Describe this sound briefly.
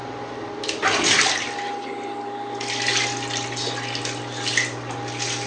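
Water running and splashing in a homemade miniature model toilet, with several sharp knocks from handling it, over a steady hum.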